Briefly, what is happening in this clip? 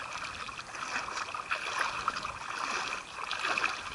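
Shallow seawater sloshing and lapping against a camera held at the water's surface: an uneven wash of water noise with many small splashes.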